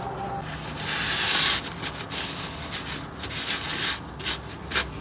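Shop towel rubbing and wiping spilled oil off the engine's metal oil pan, in several strokes, the longest about a second in.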